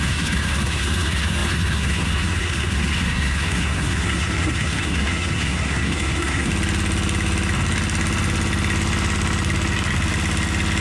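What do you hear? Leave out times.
Wilesco live-steam model V-twin steam engine running steadily, with a fast chuffing of exhaust steam, hissing, and a light mechanical clatter.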